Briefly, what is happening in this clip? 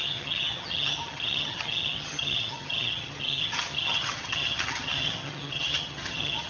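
Outdoor birdsong: scattered short chirps.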